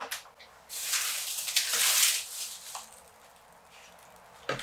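Thin plastic produce bag crinkling and rustling as it is handled, for about a second and a half, with a couple of light clicks as the fridge door is opened and a soft knock near the end.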